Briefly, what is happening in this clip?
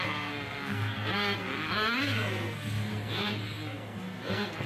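Small nitro glow engine of a Tamiya TGS radio-controlled car running at a high-pitched buzz.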